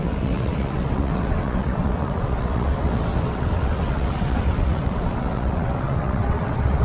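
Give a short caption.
Road traffic with buses driving past: a steady low rumble of diesel engines and tyres, with faint engine tones rising and fading as vehicles go by.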